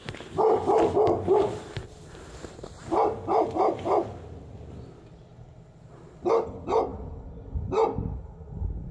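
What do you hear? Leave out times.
A dog barking in quick runs of two to six barks.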